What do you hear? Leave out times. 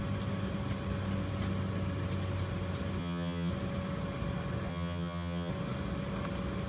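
Steady cabin hum inside an Embraer 190 airliner.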